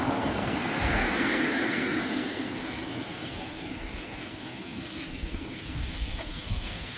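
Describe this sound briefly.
Pop-up spray heads of an automatic lawn sprinkler system spraying water in fans across the grass: a steady hiss.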